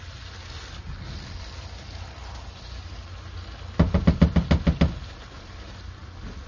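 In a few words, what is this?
frying pan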